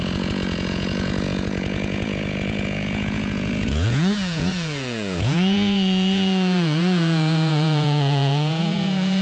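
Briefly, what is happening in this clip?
Two-stroke Stihl MS 500i chainsaw running steadily.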